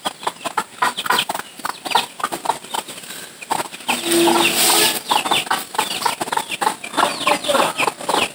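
Chickens clucking faintly in short notes, with one longer call about four and a half seconds in.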